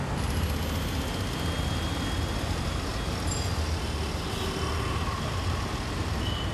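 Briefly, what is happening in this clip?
Heavy road traffic: truck, bus and car engines running in slow, congested traffic, with a few short high tones such as horn toots. The sound shifts abruptly a few times as the scene cuts.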